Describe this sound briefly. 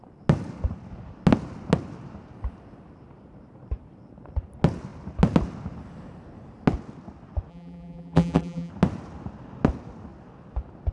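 Fireworks display (a Valencian castillo).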